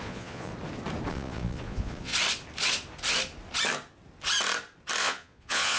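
Cordless drill driving a screw into a wooden stopper block, run in six short bursts about half a second apart, then one longer run near the end.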